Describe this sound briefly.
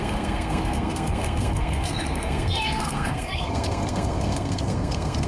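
Outdoor ambience.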